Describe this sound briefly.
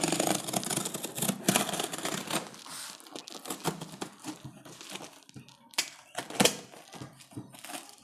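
A box cutter slits the packing tape on a cardboard shipping box, and the box is torn open by hand, with cardboard and packaging crinkling and rustling and many small clicks and scrapes.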